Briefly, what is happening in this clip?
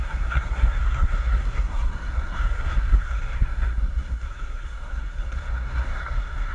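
Wind buffeting a body-worn camera's microphone as a skier runs downhill, a steady low rumble, with the hiss and scrape of skis over packed snow.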